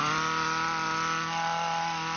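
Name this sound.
hedge trimmer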